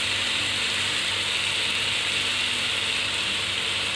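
Chicken satay skewers sizzling steadily on a hot nonstick grill pan, an even hiss that does not let up.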